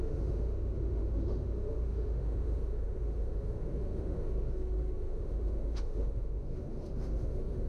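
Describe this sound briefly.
Car driving along a paved road: a steady low rumble of engine and tyre noise.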